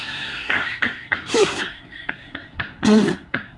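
A person huffing loud, forceful breaths close to the microphone, about three sharp puffs, with squeaky vocal sounds in the first one.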